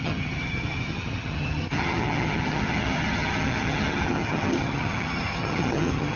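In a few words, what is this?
garbage truck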